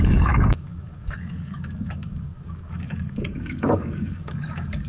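Wind and sea noise on the microphone aboard a small outrigger canoe: a loud low rumble of wind buffeting that cuts off suddenly under a second in, then a steady quieter rush of wind and water with a few faint clicks.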